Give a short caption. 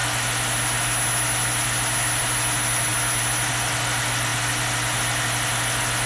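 A 3.4 m radio-controlled EC135 model helicopter running and flying, heard from a camera mounted on its fuselage. It makes a steady, loud drone with a thin high whine over it.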